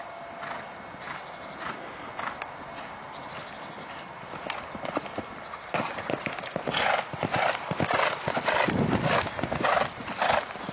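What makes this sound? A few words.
horse hooves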